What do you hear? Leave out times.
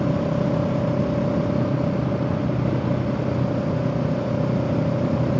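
Honda Rebel 500's parallel-twin engine running steadily at a cruise of around 40 mph, heard from the saddle with wind and road noise and a steady thin tone over the low hum.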